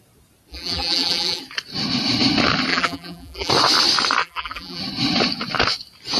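Slow footsteps crunching and rustling through dry grass and reeds, one step about every second, starting about half a second in.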